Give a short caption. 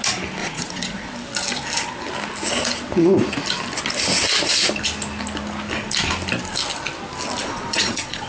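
Close-up eating sounds: chewing and biting, with scattered short mouth clicks and smacks, while fried tilapia and rice are eaten by hand.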